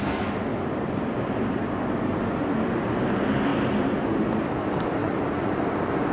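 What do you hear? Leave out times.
Steady city street noise: a continuous rumble of traffic.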